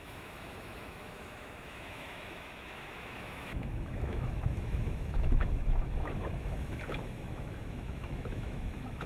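Wind and water noise heard from a boat, then, about three seconds in, a sudden louder low rumble with scattered cracks and pops as a volcanic avalanche of hot rock and ash (a pyroclastic flow) tumbles down to the shore and into the sea, with wind buffeting the microphone.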